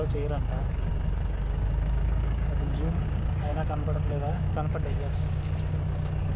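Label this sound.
vehicle engine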